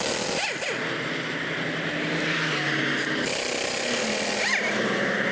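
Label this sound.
impact wrench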